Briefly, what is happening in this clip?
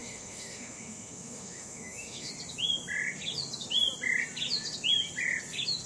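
Wild songbirds chirping and singing, short calls and phrases following one another throughout.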